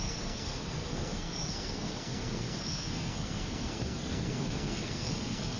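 Outdoor woodland ambience: a steady low rumble with a few faint, short high-pitched chirps scattered through it.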